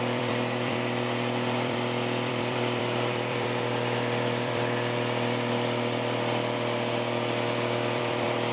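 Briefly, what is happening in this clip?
Pickup truck engine held at steady high revs during a burnout, one constant pitch throughout.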